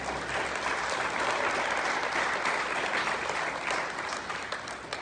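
Audience applauding, building up and then dying away near the end.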